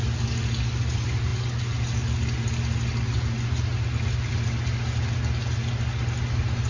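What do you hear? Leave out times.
A steady low mechanical hum runs throughout.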